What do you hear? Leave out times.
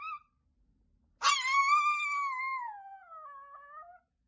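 A small dog howling, set off by a woman's singing: several long drawn-out howls with pauses between.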